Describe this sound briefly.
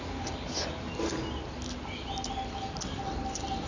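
Close-up chewing and wet mouth sounds of a person eating rice mixed with curry by hand.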